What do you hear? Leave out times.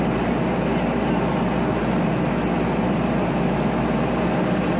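JCB backhoe loader's diesel engine running steadily at working revs while it loads with its front bucket, a continuous low drone.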